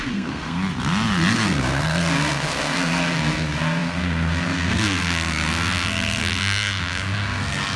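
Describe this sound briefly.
Motocross dirt bike engines racing on the track, their pitch rising and falling continuously as riders rev, shift and back off over the jumps and turns.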